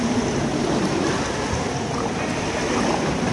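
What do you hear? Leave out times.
Swimmers' arm strokes splashing and churning the pool water, a steady wash of water noise with no breaks.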